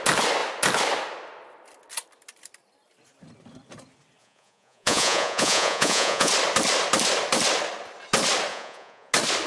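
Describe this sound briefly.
Competition shotgun fired in rapid strings, each shot cracking and ringing out.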